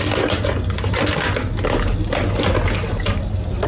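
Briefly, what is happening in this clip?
Plastic and foil chocolate-bar wrappers being torn open and crinkled by hand, in two spells of crackling with a quieter stretch between, over a low steady hum.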